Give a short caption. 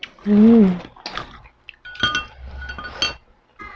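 Close-up mukbang eating noises.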